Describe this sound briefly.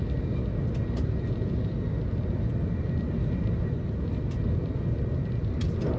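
A 700 series Shinkansen running at speed, heard from inside the passenger cabin: a steady, loud low rumble of wheels on the track and air along the body, with a faint steady high whine.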